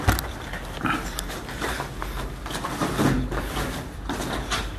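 Footsteps crunching and scuffing over broken concrete rubble, an uneven run of short gritty steps.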